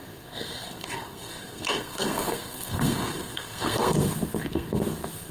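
A toddler eating slices of pepino fruit: a few faint, separate wet mouth clicks and smacks as he chews, with soft breathy sounds between them.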